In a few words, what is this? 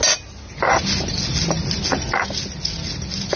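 kitchen utensils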